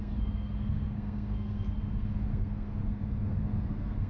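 Steady low outdoor rumble with a constant low hum running through it, and a faint thin high whine twice in the first two seconds.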